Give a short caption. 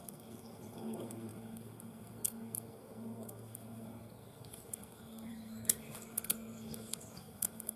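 Small fire of dry twigs crackling, with sharp snaps and pops scattered irregularly.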